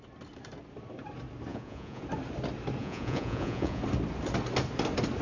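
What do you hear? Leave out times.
Log flume ride running.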